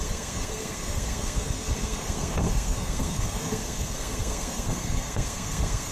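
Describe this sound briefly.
Passenger train running along the track, heard from inside a carriage: a steady rumble and hiss of wheels on rail, with a few sharp knocks now and then.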